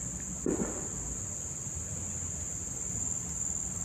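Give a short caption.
Steady high-pitched drone of insects, such as crickets or cicadas, held at one pitch throughout.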